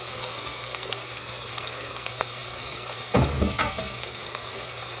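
Chicken frying in a pan, a steady sizzle. A little over three seconds in comes a brief knock and clatter.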